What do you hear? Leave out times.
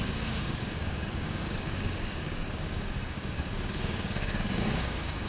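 Motorcycle engine running at low speed while being ridden, heard from the rider's seat as a steady low rumble with road noise.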